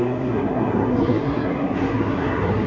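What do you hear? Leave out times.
Steady outdoor town ambience: a constant low rumble of distant traffic, with a few faint high chirps.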